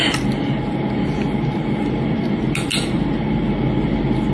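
Sunflower seed shells cracking open with sharp clicks: one just after the start, then two in quick succession about three seconds in, the second the loudest. A steady background hum runs beneath them.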